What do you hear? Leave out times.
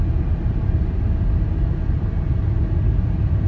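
Steady low rumble of idling vehicle engines.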